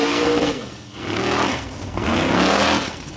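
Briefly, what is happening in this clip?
Formula Offroad 4x4 buggy engines revving hard over and over under load on a steep dirt hill climb, the pitch swinging up and down with the throttle.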